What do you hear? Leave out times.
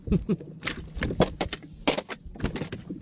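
A fishing net and freshly caught fish being handled by hand in a small boat: irregular rustling of the mesh with scattered sharp clicks and knocks.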